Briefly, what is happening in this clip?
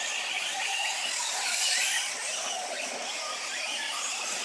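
Several radio-controlled 4WD short-course trucks racing on dirt. The high whine of their electric motors rises and falls in pitch as they accelerate and brake, over a steady hiss.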